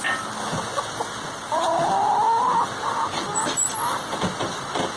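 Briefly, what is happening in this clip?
Backyard hens calling while foraging.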